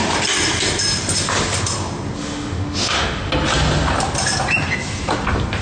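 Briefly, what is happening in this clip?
A door being opened: an irregular run of clicks and knocks from the handle and latch.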